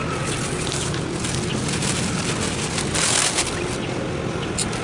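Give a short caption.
Steady low rumble of ship and tug engines carrying across the harbour water.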